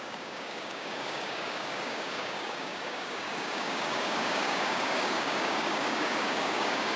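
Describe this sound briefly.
Fast-flowing river in spate, rushing water making a steady, even noise.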